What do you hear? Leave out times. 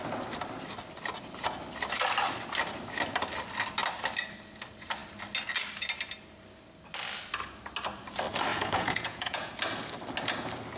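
Small screwdriver working the screws of an Epson XP-2100 inkjet printer's sheet-metal main board shield: irregular clicks, taps and scrapes of metal on metal and plastic as screws are turned out and parts handled.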